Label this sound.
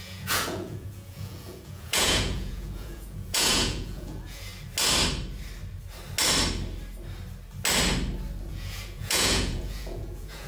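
barbell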